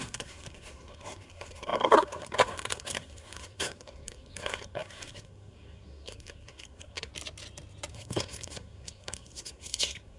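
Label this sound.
kitchen handling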